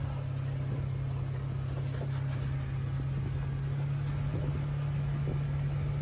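Steady low engine drone and motion noise of a moving vehicle, heard from on board.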